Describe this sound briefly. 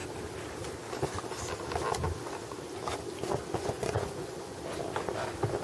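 Munchkin cat's fur rubbing and bumping against the phone's microphone: soft scratchy rustling with scattered taps.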